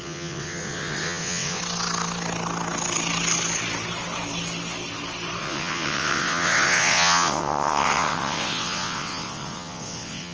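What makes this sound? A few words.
engine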